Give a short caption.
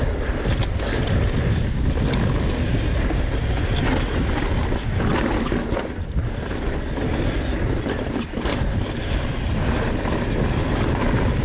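Wind buffeting an action camera's microphone on a fast downhill mountain-bike run, over tyre noise on dirt and the bike rattling. Scattered knocks come from bumps and landings.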